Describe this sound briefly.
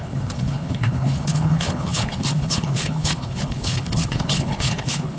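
Hand tools and metal parts clicking and clinking while a car's front brake and suspension are worked on, over a steady low hum.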